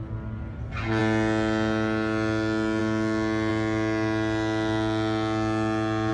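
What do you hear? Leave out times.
MS Artania's ship horn sounding two long, steady blasts as the cruise ship leaves port.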